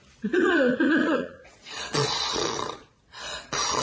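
A woman's wordless voiced sound with a wavering pitch, then two long, forceful breaths out through the mouth, each about a second long, as she loosens up to calm her nerves.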